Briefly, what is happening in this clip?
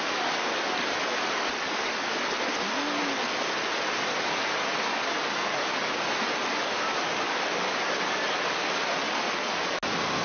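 Fast-flowing floodwater rushing across a road, a steady, dense roar of water.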